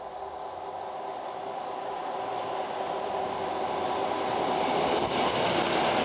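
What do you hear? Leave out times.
A Class 156 diesel multiple unit approaching and passing.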